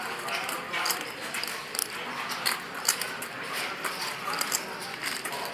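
Poker chips clicking at the table, light irregular clicks several times a second, over a faint murmur of voices.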